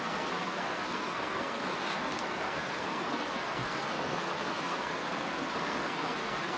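Mountain stream running over a stony bed: a steady, even rush of flowing water.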